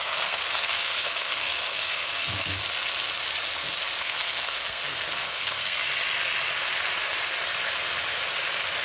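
Chilli sauce sizzling loudly in hot oil in a kadhai over frying garlic, chilli and ginger; the sizzle starts suddenly as the sauce hits the oil and stays steady.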